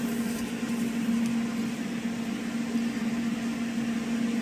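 Steady machine hum, a low even tone over a fan-like hiss, from shop equipment running continuously.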